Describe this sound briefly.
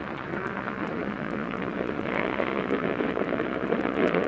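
Horse-drawn wagon approaching at speed.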